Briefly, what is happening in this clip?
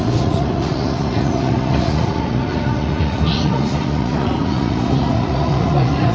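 Siemens-Duewag U2 light-rail car running along the track, heard from inside the passenger cabin: a steady rumble with a held, even hum above it.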